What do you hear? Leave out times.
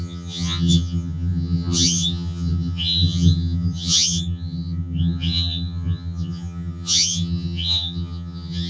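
Female domestic canary calling 'cuit cuit', the calls of a hen in breeding condition.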